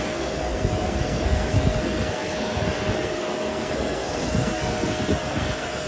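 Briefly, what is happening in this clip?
Steady drone of machinery running: a constant hum over a rushing noise.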